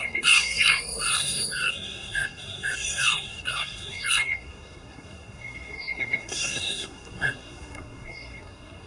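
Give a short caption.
Songbirds singing: rapid runs of quick falling chirps repeated over and over.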